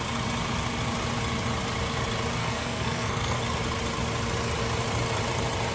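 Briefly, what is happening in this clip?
VDL Futura FHD2 coach's diesel engine idling steadily, heard close up at the open rear engine bay, with a steady whine over the engine note.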